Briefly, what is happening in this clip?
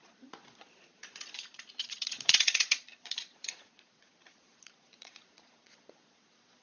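Orange snap-off utility knife cutting through a stiff plastic blister pack, the plastic crackling and scraping.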